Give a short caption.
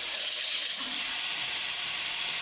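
CNC plasma cutter torch cutting through steel plate: a steady, loud hiss of the arc and cutting gas, with no pauses.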